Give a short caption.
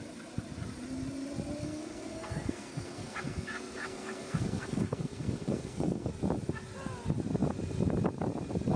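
Small electric motors of ride-on motorized coolers whining.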